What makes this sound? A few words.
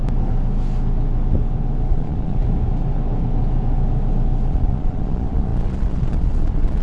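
motor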